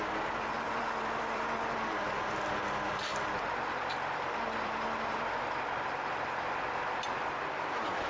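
Truck engine running to drive a loader crane's hydraulics while it handles a heavy log: a steady drone with a hum that shifts up and down in pitch as the crane works. A sharp knock comes about three seconds in, and a fainter one near the end.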